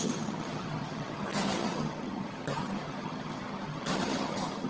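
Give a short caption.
Gloved punches landing on a Life Fitness heavy bag.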